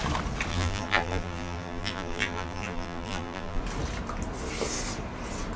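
Close-miked eating: a metal spoon clicking sharply against a plastic takeout container several times, the loudest just after the start, as fried rice is scooped up, with chewing and wet mouth sounds between.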